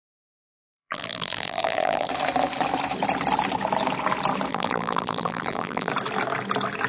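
Water pouring in a steady stream into a drinking glass, splashing and filling. It starts suddenly after silence about a second in and runs on without a break.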